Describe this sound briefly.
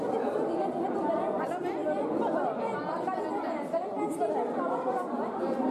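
Several voices talking over one another: continuous chatter with no pause.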